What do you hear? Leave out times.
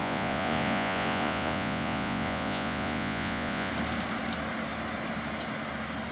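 Hungarian Bzmot diesel railcar pulling away down the line, its engine and running gear making a steady low drone that slowly fades as it goes.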